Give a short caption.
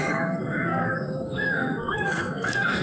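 A bird calling over and over in short, arched notes.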